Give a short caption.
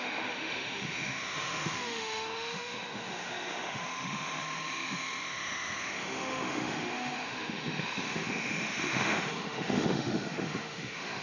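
Align T-Rex 700N nitro RC helicopter flying aerobatics: its two-stroke glow engine and rotor head give a high, steady whine.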